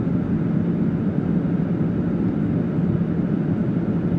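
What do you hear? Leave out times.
Steady in-flight cabin noise of a Boeing 737-800.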